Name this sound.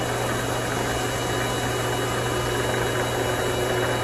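lathe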